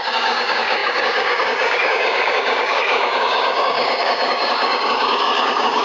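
Garden-railway model of the HSB steam locomotive 99 6001 and its wagons running past on outdoor track: wheels rolling on the rails and the drive running, with a rapid fine clatter, a little louder mid-pass.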